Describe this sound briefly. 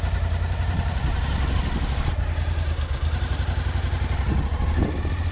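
Motorcycle engine running as the bike pulls away and rides slowly along a street.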